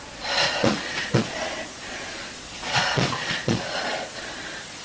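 Hard breathing with three pairs of dull thumps on the floor, the two thumps of each pair about half a second apart and the pairs about every two and a half seconds: feet jumping out and back in during jack-leg push-ups.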